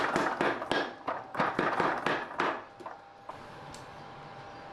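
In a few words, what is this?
power hammer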